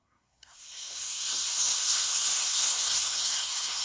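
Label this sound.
hiss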